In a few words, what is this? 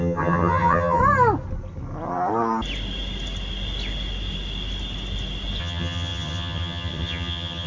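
hyena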